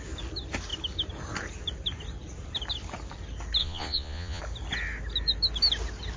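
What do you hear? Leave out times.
Chicks peeping.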